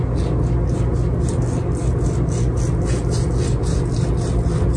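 Long knife sawing back and forth through cooked corned beef brisket on a cutting board: faint, rhythmic strokes, several a second, over a low steady hum.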